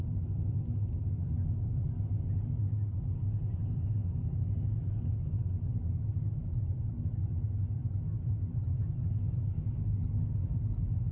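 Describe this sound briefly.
Steady low rumble of road and engine noise inside a car's cabin while driving at highway speed.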